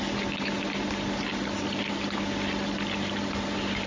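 A person chewing a mouthful of rice bowl with faint, soft mouth clicks, over a steady low hum.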